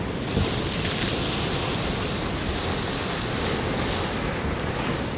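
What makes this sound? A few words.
ocean surf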